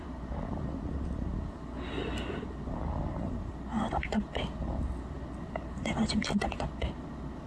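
Soft whispered muttering under the breath, and in the second half a scattering of small sharp clicks, close handling of the plastic punch needle and yarn as it is threaded.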